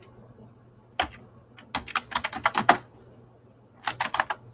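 Typing on a computer keyboard as a web search is entered: a single keystroke about a second in, a quick run of about a dozen keystrokes a couple of seconds in, and a second short run near the end.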